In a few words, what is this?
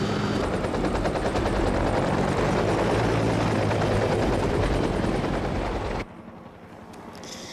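helicopter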